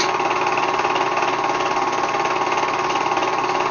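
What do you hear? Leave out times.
Home-movie film projector running steadily.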